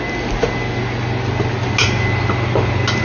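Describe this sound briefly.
Steady low hum of a kitchen appliance.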